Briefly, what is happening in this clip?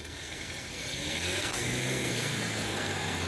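Diesel 4x4 SUV engine revving up under load during a tow-strap recovery of a stuck vehicle.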